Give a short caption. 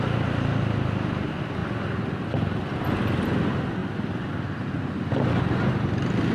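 Motorcycle riding slowly through dense traffic.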